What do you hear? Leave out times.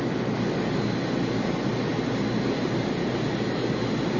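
Steady, loud drone of running machinery that holds even throughout, with a faint high whine above it.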